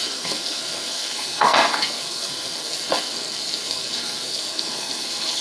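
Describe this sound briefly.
Coconut-breaded shrimp frying in hot oil in a pan, a steady sizzle, with a few knocks of kitchenware.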